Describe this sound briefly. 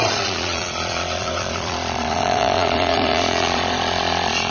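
Petrol brush cutter engine running at high revs while mowing alfalfa, its pitch wavering with the load.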